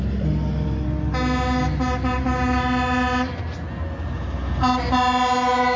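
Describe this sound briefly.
Semi-trucks in a passing convoy sounding their air horns.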